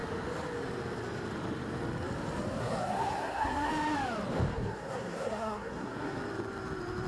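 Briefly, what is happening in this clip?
Racing quadcopter's four Cobra 2100kV brushless motors spinning DYS 5x4.5 three-blade propellers.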